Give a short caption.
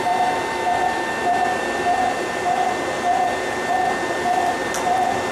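Oar-shaft wind-resistance test rig.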